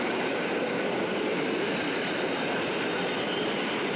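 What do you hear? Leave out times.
An older EN57-family electric multiple unit approaching and passing close along the platform.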